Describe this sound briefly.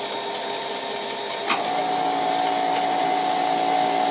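Small electric motors of a model steelworks crane running.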